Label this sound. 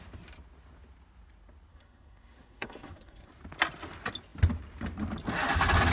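car engine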